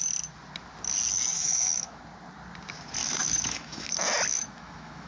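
Spinning reel being cranked in three short spells, its gears giving a steady high whir, as a hooked bluegill is reeled up through an ice-fishing hole. About three and a half seconds in, a short louder burst of noise comes at the end of the last spell.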